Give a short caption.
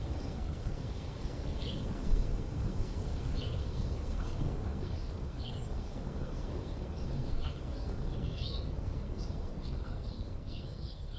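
Forest ambience: many small birds chirping in short, high calls throughout, over a steady low background rush, with a couple of brief low bumps.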